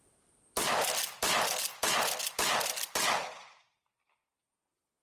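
Remington 870 pump-action 12-gauge shotgun with a clamp-on muzzle brake firing double-aught buckshot: five shots in quick succession, about 0.6 s apart, each with a short ringing tail, after which the sound cuts off.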